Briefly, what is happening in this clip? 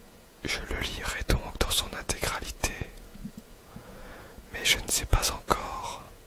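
A person whispering in French, in four short spells of words with pauses between them.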